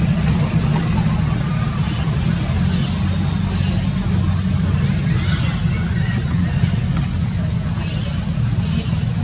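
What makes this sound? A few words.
vehicle engine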